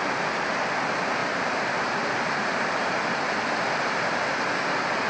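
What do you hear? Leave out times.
Steady rushing of a mountain river running over a stony bed.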